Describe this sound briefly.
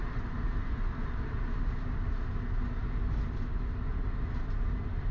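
VW bus's air-cooled flat-four engine pulling the bus along on its dual Weber 48 IDA carburettors, heard from inside the cabin as a steady drone mixed with road noise and light body rattles. The carburettors have just been synchronized.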